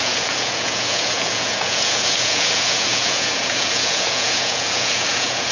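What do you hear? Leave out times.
Scrambled eggs sizzling in a hot skillet as they are stirred with a wooden spatula: a steady sizzle with faint scattered crackles.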